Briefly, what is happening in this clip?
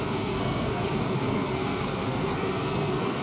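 Steady engine and tyre noise from inside an off-road vehicle driving along a dirt bush track, a low even drone.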